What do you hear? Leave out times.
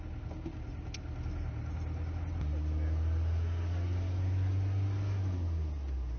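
Car engine and road noise heard from inside the cabin while driving, a steady low drone whose pitch steps up and down several times as the car changes speed and gear.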